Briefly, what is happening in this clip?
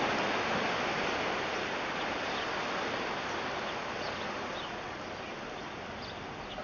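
Small waves breaking and washing up a beach.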